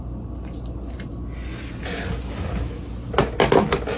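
Vintage ratchet wrenches handled and set down on a cloth-covered surface: a soft rustle about two seconds in, then a quick cluster of about four sharp knocks near the end.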